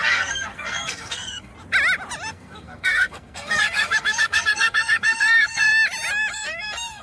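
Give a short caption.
A flock of laughing gulls calling, many overlapping calls at once.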